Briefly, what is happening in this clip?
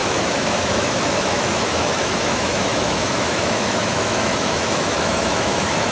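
Large milling machine running: a steady, even rushing noise that does not change in pitch or loudness.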